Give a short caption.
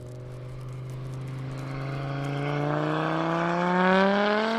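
Audi TT RS Plus's tuned 2.5-litre turbocharged five-cylinder engine (GTX35 turbo, over 700 hp) pulling hard under full-throttle acceleration from a rolling start, its note climbing steadily in pitch with no gear change.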